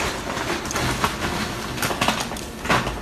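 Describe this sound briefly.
Close-miked eating sounds: chewing and wet mouth noises as loaded nachos are eaten off a metal spoon.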